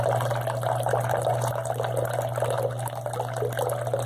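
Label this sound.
water tap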